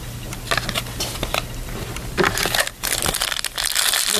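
A few light clicks of cards being handled, then from about three seconds in the foil wrapper of a Topps Platinum football card pack crinkling loudly as it is torn open.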